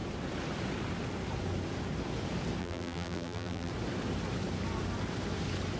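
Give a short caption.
Wind buffeting the microphone over choppy water, with the low steady hum of an idling boat engine.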